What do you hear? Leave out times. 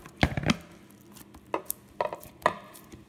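Hands pressing and kneading oiled roti dough in a plastic bowl: a run of irregular soft thuds and knocks.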